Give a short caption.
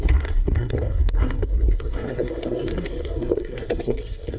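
Underwater water noise around a submerged camera: a heavy low rumble with gurgling and scattered sharp clicks as the diver moves.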